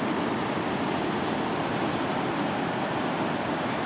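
Steady, unbroken rush of water from the dam's outflow.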